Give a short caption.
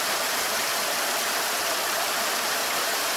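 Farm machine running steadily under load: a continuous engine drone mixed with a dense mechanical clatter of gears and moving parts.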